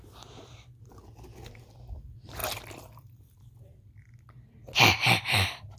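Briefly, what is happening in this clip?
Crunching, chomping noises of a puppet-play bite attack.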